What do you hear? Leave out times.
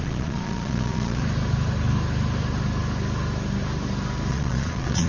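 Argo all-terrain vehicle's engine running steadily under load as it climbs a snowy hill, with a thin steady whine above the engine note. A short dip.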